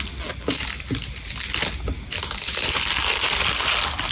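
Plastic bubble wrap crinkling faintly in irregular patches as hands gather and fold its corners together.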